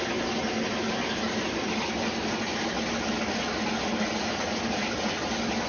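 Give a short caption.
Boat's inboard carbureted V8 with open headers (zoomie exhaust pipes) idling steadily and loudly.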